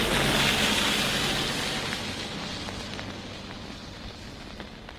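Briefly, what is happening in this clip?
A pickup truck drives past on a wet, muddy road.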